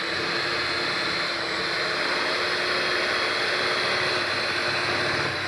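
Electric hand mixer running steadily, a motor hum with a high whine, its beaters working through a thick cream cheese and whipped-topping mixture in a plastic bowl.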